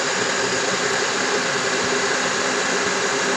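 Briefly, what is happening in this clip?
Hodekt electric kettle heating water: a steady rushing hiss.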